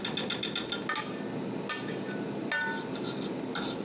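A metal utensil clinking rapidly against a frying pan while scrambling eggs, about ten quick taps in the first second, then a few single knocks spaced out over the rest, over the steady sizzle of the eggs frying.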